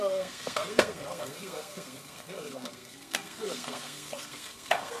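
Food sizzling on a food truck's flat-top griddle while a metal spatula stirs and scrapes it. Three sharp clacks of the spatula on the griddle plate, about a second, three seconds and five seconds in.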